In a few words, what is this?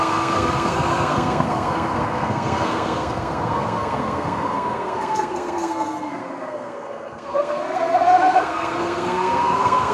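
electric motor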